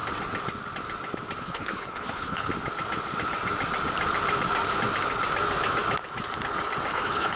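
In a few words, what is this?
bicycle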